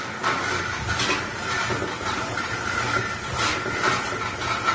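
Steady hiss with a thin high tone running through it, broken by about four sharp knocks as line-array speaker cabinets are handled on a steel truss.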